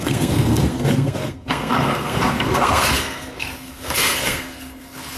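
Handling noise as boxed bird-cage parts are unpacked: continuous rustling of packaging with irregular knocks and clatters, the loudest about 1.5, 2.5 and 4.1 seconds in, over a faint steady hum.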